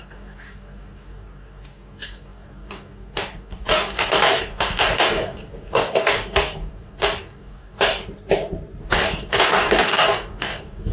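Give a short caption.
Two metal spatulas chopping and scraping on a steel ice-cream cold plate, cutting banana into the freezing cream.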